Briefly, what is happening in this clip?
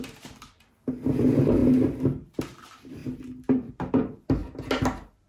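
A spool of stranded wire handled on a tabletop.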